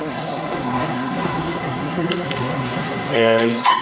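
Steady mechanical hum inside an OTIS Series 1 hydraulic elevator cab, with a brief high beep near the end.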